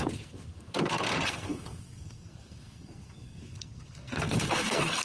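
A hooked fish thrashing at the surface beside a boat, splashing water loudly in the last second and a half, after a couple of brief splashes early on.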